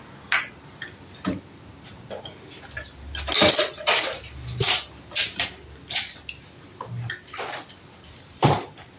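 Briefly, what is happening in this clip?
Irregular small clicks and taps of a screwdriver and wire strippers on the screw terminals of a porcelain lamp holder as the wire loops are opened and the bare copper is pulled back.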